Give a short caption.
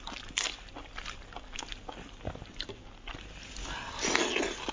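Close-miked mukbang eating: biting, chewing and sucking on pieces of food taken by hand from a bowl of broth, a steady run of small wet clicks, smacks and crunches.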